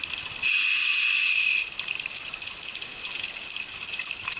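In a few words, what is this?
scuba bubbles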